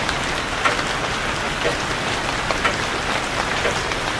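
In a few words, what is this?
rain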